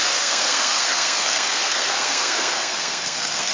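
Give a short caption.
Heavy rain falling in a steady rushing hiss.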